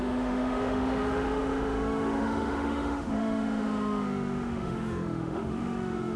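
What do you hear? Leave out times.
2019 Kawasaki Ninja 250's parallel-twin engine on the move through a very loud custom tin-can exhaust.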